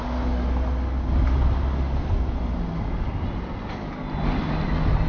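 Wind rumbling on the microphone over the steady hum of a car engine.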